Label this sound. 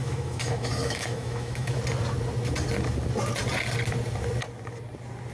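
transmitter controls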